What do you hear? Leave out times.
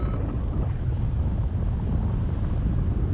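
Airflow buffeting the microphone in flight under a paraglider, with a flight variometer sounding short beeps whose pitch jumps up and down, the audio signal of the glider climbing in lift.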